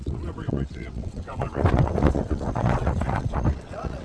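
Wind buffeting a phone microphone, with heavy low rumbling and handling knocks, under indistinct voices of people talking.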